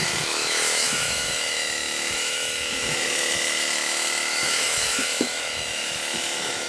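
Electric sheep-shearing handpiece running steadily with a high whine, its cutter working through the fleece in long blows along a ram's back.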